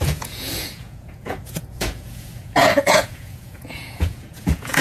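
A few light knocks and clatters as items are moved about in a plastic laundry basket, with a short cough about three seconds in.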